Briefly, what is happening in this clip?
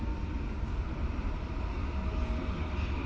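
Tram train running at speed on plain track, heard from inside the driver's cab: a steady heavy rumble of wheels on rail, with a faint whine now and then that drifts in pitch.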